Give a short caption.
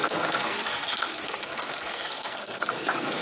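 Liquid squirted from a plastic syringe into a paper-lined funnel, splashing and dripping through the filter.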